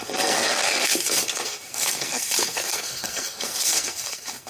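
Cardboard-backed plastic blister packaging of a box of baseball card packs being torn and pried open by hand. A stretch of tearing is followed by sharp crackles and snaps about one, two and a half and four seconds in.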